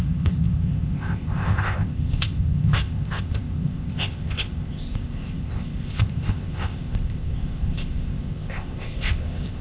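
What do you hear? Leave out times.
Felt-tip marker drawing on sketchbook paper: a series of short scratchy strokes as lines are drawn, some quick, some longer, over a steady low hum.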